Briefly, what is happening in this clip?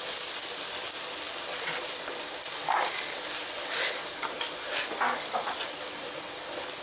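Chopped garlic frying in hot coconut oil with mustard seeds in a nonstick pan, cooking until it browns: a faint, steady sizzle with a few small crackles.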